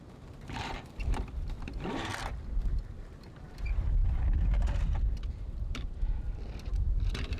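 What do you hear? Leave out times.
Small toy cars handled on a wooden tabletop: wheels rumbling as they roll across the boards, with scattered clicks and knocks of plastic and die-cast bodies being set down and bumping together.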